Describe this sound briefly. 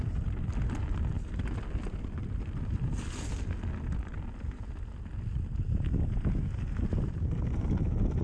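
Mountain bike descending a muddy forest trail: a steady rumble of wind buffeting the camera microphone and tyres rolling over dirt and roots, with a few sharp knocks and rattles from the bike over bumps.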